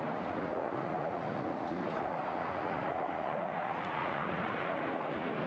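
Mikoyan MiG-29 fighter's twin Klimov RD-33 turbofan engines heard from the ground during an aerobatic display: a steady, rushing jet noise that swells slightly in the middle as the jet banks overhead.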